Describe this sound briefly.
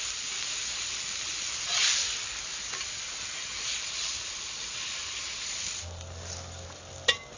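Muskrat meat frying in a cast-iron skillet, a steady sizzle broken by a few sharp clicks of a metal spatula against the pan.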